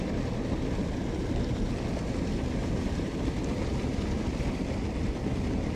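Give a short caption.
Steady wind rumble on the microphone over sea waves washing against rocks.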